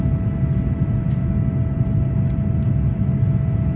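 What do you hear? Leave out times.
Cabin noise inside a Boeing 787-9 Dreamliner climbing after takeoff: the steady low rumble of its GEnx-1B engines and the airflow, with a steady hum over it.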